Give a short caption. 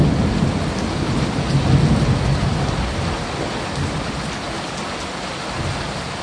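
Steady rain falling.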